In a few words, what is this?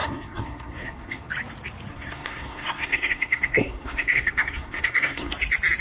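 ducks and geese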